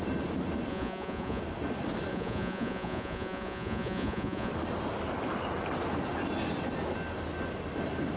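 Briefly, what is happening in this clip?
Coal train's gondola cars rolling past steadily: a continuous rumble with wheels clattering over the rail joints.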